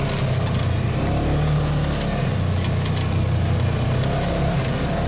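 Vehicle engine running steadily as it is driven slowly along a muddy dirt trail, heard from inside the cab, with a few brief knocks.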